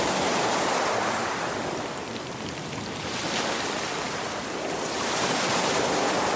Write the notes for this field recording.
The waves of the eastern rocky beach of Niaqornat on a moderately windy day. Recorded with a Zoom Q3HD with Dead Kitten wind shield.